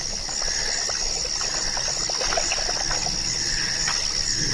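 Steady high-pitched chorus of insects such as crickets, over a low rumble of wind on the microphone, with scattered faint ticks.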